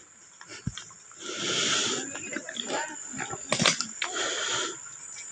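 Soft rustling and crunching of footsteps through dry leaves and cut brush, in a few separate stretches with small snaps of twigs.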